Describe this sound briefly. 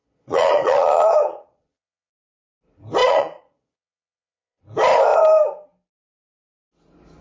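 A beagle baying.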